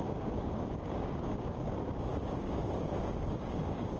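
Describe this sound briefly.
Wind buffeting the microphone of a motorcycle-mounted action camera at motorway speed: a loud, steady, low rushing noise with the bike's engine and tyre noise buried in it.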